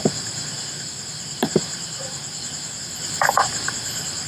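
Sharp computer-mouse clicks: a double click shortly after the start, another about one and a half seconds in, and a quick louder cluster about three and a half seconds in, as an audio file is chosen and inserted. Under them runs a faint, steady, high chirring of crickets.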